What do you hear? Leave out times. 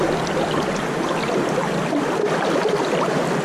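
Shallow stream running and riffling around a wading angler.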